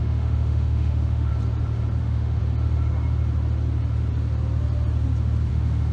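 Steady low engine rumble of the Molly Brown paddle-wheel riverboat under way, an even drone with no change in pitch.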